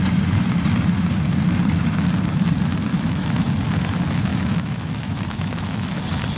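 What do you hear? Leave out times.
Steam locomotive working a goods train past, its exhaust and the rumble of the passing wagons steady and loud.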